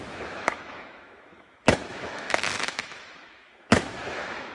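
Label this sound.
firework cake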